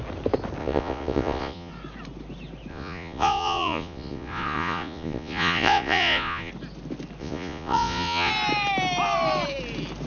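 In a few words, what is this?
horse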